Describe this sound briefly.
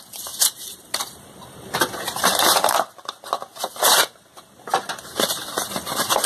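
Cardboard boxes being ripped apart and crumpled by hand, in irregular tearing and crackling bursts with a few brief pauses.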